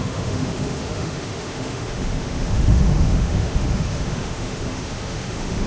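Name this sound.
thunderstorm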